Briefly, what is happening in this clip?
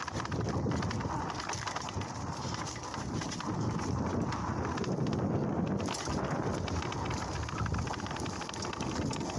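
Mountain bike rattling and knocking as it is ridden fast over a bumpy dirt trail, with wind buffeting the microphone.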